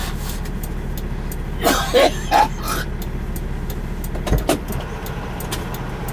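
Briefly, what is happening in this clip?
Semi truck's diesel engine idling steadily, heard from inside the cab, with the truck stopped.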